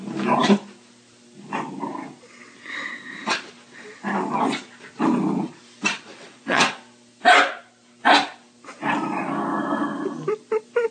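A puppy barking and growling in play at its own reflection in a mirror: a string of short barks, with one longer growl a little past the middle.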